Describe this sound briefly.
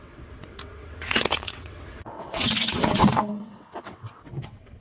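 Car tyre rolling over and crushing small plastic objects: about four separate bouts of cracking and crunching.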